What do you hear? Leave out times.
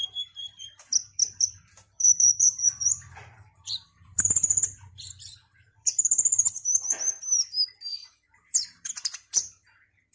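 Male kolibri ninja (sunbird) singing a fast, varied stream of high chirps and twitters.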